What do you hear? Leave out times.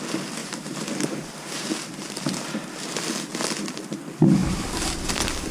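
Footsteps and rustling through tall marsh grass and brush as a canoe is carried overhead, with scattered small clicks and creaks from the hull.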